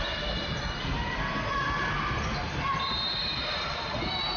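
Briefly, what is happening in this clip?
Basketball game in a large, echoing hall: the ball dribbling on the hardwood court, short squeaks of sneakers, and voices in the background.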